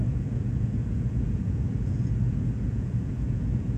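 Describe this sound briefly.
Airliner's jet engines at takeoff power, heard inside the passenger cabin, over a deep rumble from the takeoff roll.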